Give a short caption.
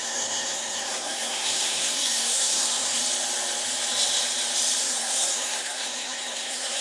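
Harbor Freight mini lathe running with a steady motor hum.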